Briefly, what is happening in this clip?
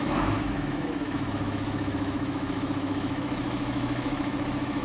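Fire-engine engines, a Renault Manager G270 and a Żuk GLM, running steadily at idle in their garage bays.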